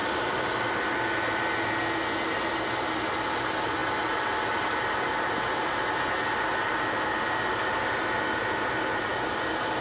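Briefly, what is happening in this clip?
Diesel-electric freight locomotives creeping to a stop and standing with engines running, a steady machine drone with a whooshing hiss from the cooling fans.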